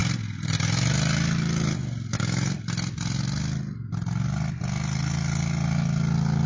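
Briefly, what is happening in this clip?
Engine of a Toro utility vehicle revving hard as it is driven around and slid on snow.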